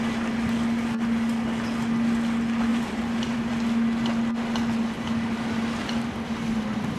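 Motor workboat's engines idling, a steady low hum with even noise behind it.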